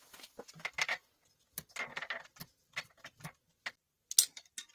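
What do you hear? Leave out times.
Hands-on work at a bicycle's rear derailleur and drivetrain: scattered metallic clicks, taps and rattles of tools and parts.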